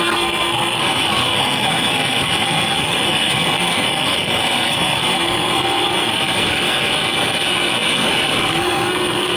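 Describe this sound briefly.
Small benchtop metal lathe running steadily, its cutting tool turning down a white plastic cylinder on a steel shaft, with a steady high motor whine.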